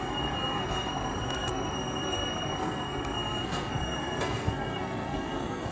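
Electric passenger trainset at the platform, its onboard equipment running with a steady hum and a constant high-pitched whine. A few faint ticks sound over it.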